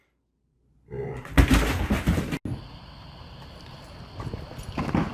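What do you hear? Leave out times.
A dog barking.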